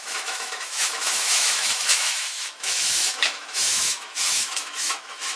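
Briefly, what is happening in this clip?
Cardboard box flaps and packaging being pulled and handled: a continuous scraping and rustling of cardboard and plastic wrap, with many sharp crackles and a few short squeaks.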